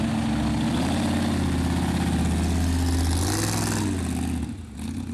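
Hot rod engines with open exhaust headers running past at low speed. The loudest is a rat rod pickup going by close about three to four seconds in, after which the sound drops away.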